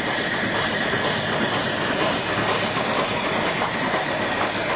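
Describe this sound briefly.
Steam locomotive hauling a passenger train past at speed.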